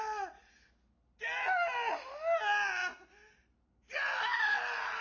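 A young man screaming in pain three times, each cry wavering up and down in pitch, with a second or so of quiet between them: yelps from being bitten and clawed by a rat under his shirt.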